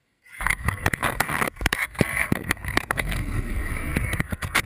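Loud rattle and rumble of an RC monster truck heard from a camera mounted on it, with its motor and tyres straining against the tow rope, and many sharp knocks and clatters as the truck tumbles over. It starts about half a second in and drops away near the end.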